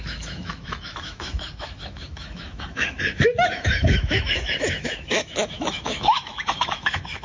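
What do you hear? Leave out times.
People laughing hard, in rapid pulses of laughter.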